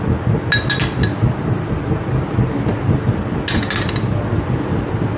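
Metal spoon clinking against a small glass bowl as it is dipped for food colouring: two short clusters of light clinks, about half a second in and about three and a half seconds in, over a faint steady low hum.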